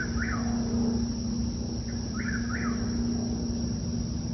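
Whip-poor-will singing its short, three-part call, three times about two seconds apart. Underneath runs a steady low rumble of distant traffic.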